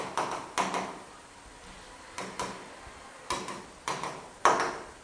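Irregular sharp taps of a writing tool striking a board as electron dots are drawn, about a dozen in all, the loudest near the end.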